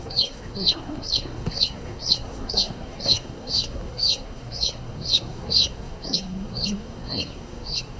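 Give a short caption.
A newly hatched domestic chick peeping.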